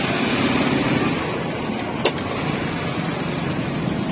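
Street traffic: vehicle engines running steadily, with a single sharp click about two seconds in.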